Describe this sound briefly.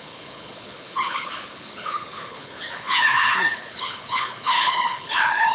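A dog giving short, high-pitched barks over and over.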